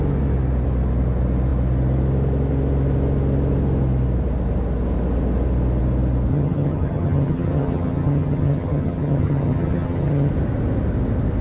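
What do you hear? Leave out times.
Rotax 582 two-stroke engine of an X-Air microlight running with its propeller turning, with air rushing past.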